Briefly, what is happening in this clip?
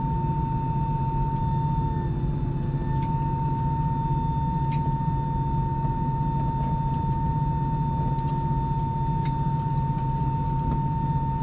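Inside the cabin of an Airbus A319 taxiing at idle: the jet engines and cabin air give a steady drone, with one clear high whine over a low hum.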